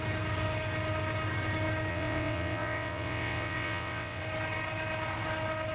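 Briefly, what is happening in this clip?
Diesel-electric freight locomotive running as it moves a loaded coal train, a steady whine held over a low engine drone and the noise of the moving cars.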